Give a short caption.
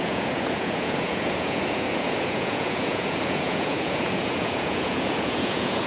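Steady rushing of a waterfall in spring meltwater, cascading over rock into a pool.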